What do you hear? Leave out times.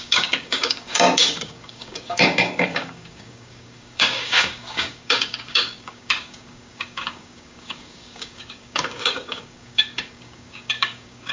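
Wrenches working on the alternator mounting bolts of a BMW R1100RT engine, giving irregular metallic clinks and clicks as the bolts are tightened down after the belt tension is set.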